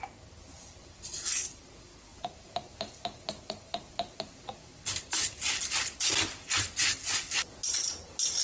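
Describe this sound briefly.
Kitchen prep sounds: utensils and dishes clicking and tapping.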